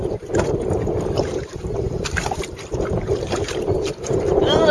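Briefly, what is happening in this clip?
Steady wind and water noise on a small boat in choppy water, with brief indistinct voices now and then.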